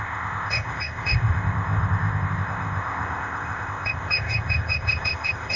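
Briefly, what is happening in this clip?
Handheld metal-detector pinpointer beeping: three quick beeps.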